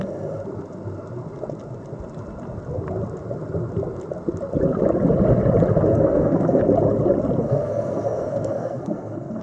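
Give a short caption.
Scuba diver's breathing heard underwater.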